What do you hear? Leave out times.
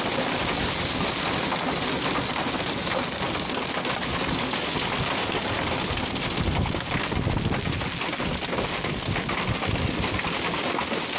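Dime-size hail and rain pelting the ground in a severe thunderstorm: a dense, steady patter of small impacts.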